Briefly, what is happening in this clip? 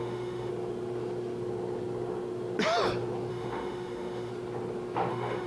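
Colchester Mastiff 1400 engine lathe running with a steady hum.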